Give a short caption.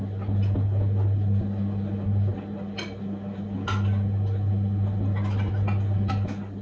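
Scattered light clicks and ticks as the steel shaft and steel wire rings of a 3D-printed wire race bearing are handled and turned, over a steady low hum.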